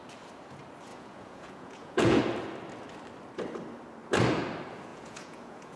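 Front door of a 2009 Seat Leon slammed shut twice, about two seconds apart, each a solid thud with a short echo, with a lighter click between them.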